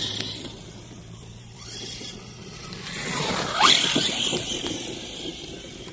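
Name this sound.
RC car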